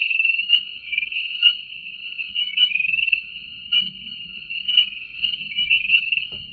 Sound effects > Animals
taken in canada with iphone 13 around midnight